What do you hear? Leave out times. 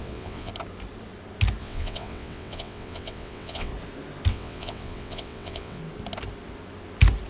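Keys on a computer keyboard pressed irregularly, one at a time, some strokes louder with a dull thud, over a faint steady hum.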